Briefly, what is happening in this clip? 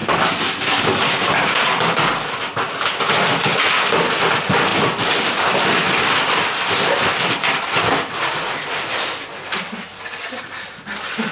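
Gift-wrapping paper and a cardboard box crackling, rustling and tearing as a dog rips into the present with its mouth.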